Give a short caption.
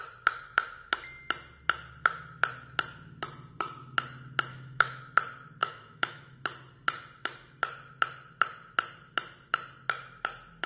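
A table tennis ball bounced over and over on the bare wooden face of a Butterfly Viscaria Arylate-Carbon blade.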